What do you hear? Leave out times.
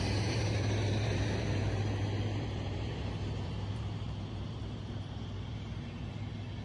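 DB Class 218 diesel-hydraulic locomotive hauling an Intercity train past under power.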